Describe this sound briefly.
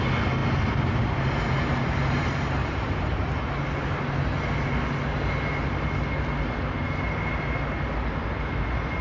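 Dense city road traffic: a steady low drone of engines and tyres from slow-moving cars, trucks and buses.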